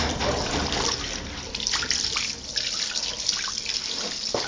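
Running, splashing water: a steady hiss with irregular spurts that starts suddenly and dies away just before the end.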